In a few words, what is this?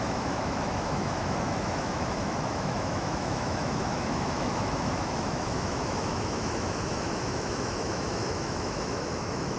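weir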